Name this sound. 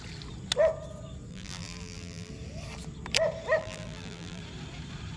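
dog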